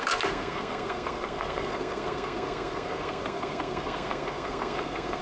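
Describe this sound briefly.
Slide projector running with a steady mechanical whir.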